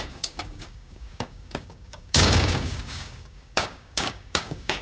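A wooden door slammed shut about two and a half seconds in: one loud bang that rings on for about a second. Scattered lighter clicks and knocks come before and after it.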